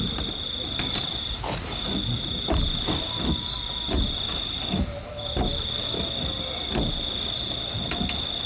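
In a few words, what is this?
insect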